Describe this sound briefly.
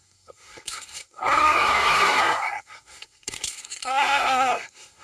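A wounded man crying out in pain.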